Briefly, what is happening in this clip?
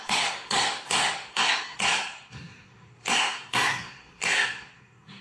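Hammer blows knocking the large OEM wheel bearing out of a 2023 BMW S1000RR's rear wheel hub.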